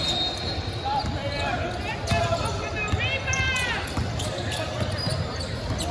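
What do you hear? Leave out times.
Basketball bouncing on a hardwood court in a large echoing gym, with voices of players and spectators throughout. Several short, high sneaker squeaks are heard along the way.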